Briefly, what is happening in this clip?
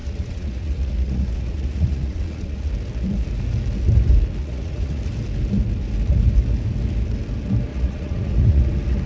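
Inside a Toyota Celsior driving on a rain-soaked road: steady hiss of rain and tyre spray over a low rumble of road noise.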